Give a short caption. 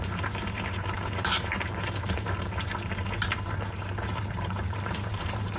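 Coconut-milk curry simmering in a stainless-steel frying pan as a metal spoon stirs it, with several sharp clicks of the spoon against the pan. A steady low hum runs underneath.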